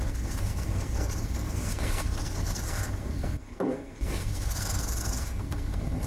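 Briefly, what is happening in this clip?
Cloth rubbing and scrubbing on a CD player's display window, wiping off sticker residue with alcohol, over a low steady hum.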